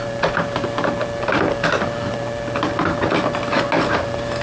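Scissors snipping through plastic zip ties that hold toy figures to a cardboard packaging insert: a scattering of short, sharp clicks at irregular intervals.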